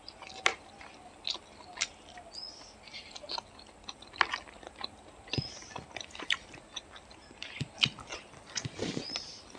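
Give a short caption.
Chewing of fried rice and chicken eaten by hand, close to the microphone: many quick, irregular mouth clicks and smacks.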